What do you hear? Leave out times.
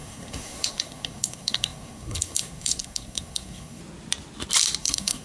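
A lock pick and tension wrench working in the keyway of a cheap stainless steel disc padlock as the pick is pushed and pulled under tension, giving irregular clusters of small metallic clicks and scratches with short pauses between.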